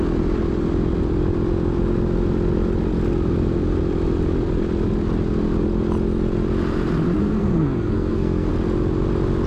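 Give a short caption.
Motorcycle engine running steadily while cruising, with heavy wind and road noise.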